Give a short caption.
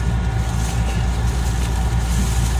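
Cabin sound inside a JR West 221 series electric train's motor car: a steady low hum with faint steady tones above it and a few isolated sharp clicks.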